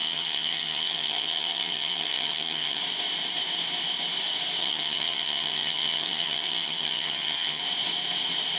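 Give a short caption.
Horizontal band sawmill running steadily, its blade cutting lengthwise through a large log, with a steady high whine over the motor noise.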